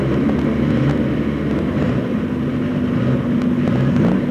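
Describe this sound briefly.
Banger racing car's engine running, heard from inside the stripped-out car.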